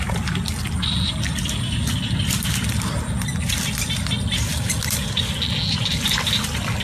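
Footsteps wading through shallow water, with small splashes and drips, over a steady low rumble. A single sharp click about five seconds in.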